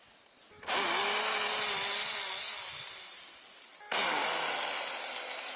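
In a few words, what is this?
RC snowmobile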